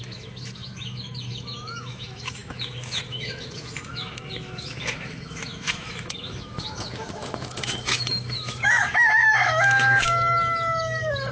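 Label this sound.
rooster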